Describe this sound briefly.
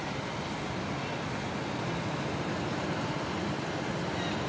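Steady outdoor background hiss, like wind or distant traffic.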